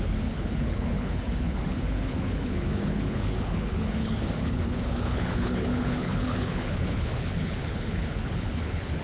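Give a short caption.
City road traffic passing: a steady wash of engine and tyre noise, with low wind rumble on the microphone.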